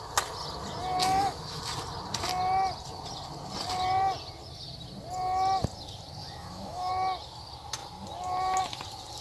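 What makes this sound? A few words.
animal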